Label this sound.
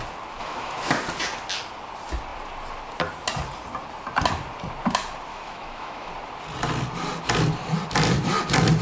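hand saw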